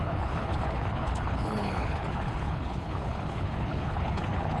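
Steady engine and tyre noise of a car driving on a paved road, heard from inside the cabin.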